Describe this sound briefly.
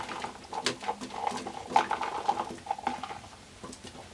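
Diced bell peppers tipped from a plastic container into a stainless steel mixing bowl of egg mix: light clicks and taps of the pieces and the container against the bowl.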